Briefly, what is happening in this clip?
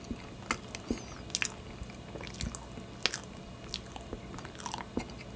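Close-miked eating of a soft tiramisu cake: chewing and mouth sounds with frequent short sharp clicks, over a steady low hum.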